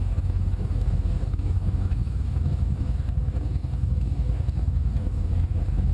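Powerboat engine idling at slow marina speed: a steady, low rumble.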